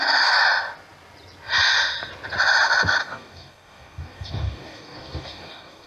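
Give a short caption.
A young woman's heavy, ragged breathing.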